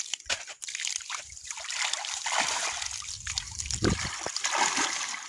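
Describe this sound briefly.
Water trickling and dripping from a wet cast net as it is lifted and gathered in shallow river water, with light splashing and small clicks.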